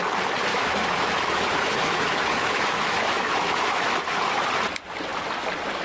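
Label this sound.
stream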